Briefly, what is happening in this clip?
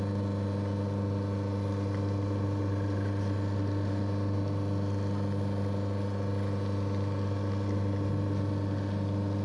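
Electric National mochi maker's motor running with a steady hum as its paddle kneads steamed glutinous rice into mochi dough that still holds some unbroken grains.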